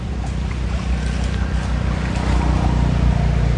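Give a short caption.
Steady low rumble of wind on the microphone, with faint splashing of water as monkeys wade through floodwater.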